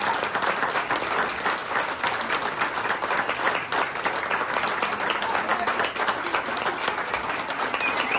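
A small audience applauding with steady hand clapping.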